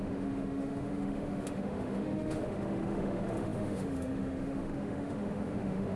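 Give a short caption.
Engine and road noise of a moving vehicle heard from inside its cab.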